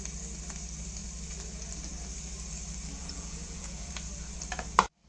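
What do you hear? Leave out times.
Oil heating in a nonstick frying pan with a faint steady hiss. After a brief cut-out, chopped garlic sizzles and crackles loudly in the hot oil.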